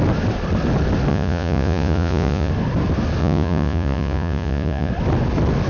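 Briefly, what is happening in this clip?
Strong wind buffeting the microphone: a loud, gusting low rumble. A thin, steady high tone runs underneath.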